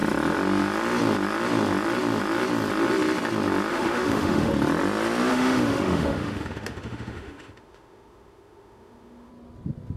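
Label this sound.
ATV engine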